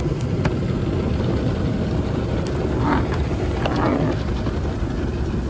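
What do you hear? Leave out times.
Automatic car wash heard from inside the car's cabin: steady loud noise of water spray and spinning wash brushes beating against the windshield and body.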